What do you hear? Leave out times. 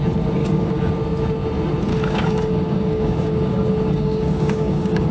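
Airbus A320 cabin noise.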